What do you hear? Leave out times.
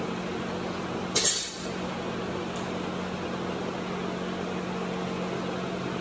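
A steady mechanical hum with a low drone runs throughout.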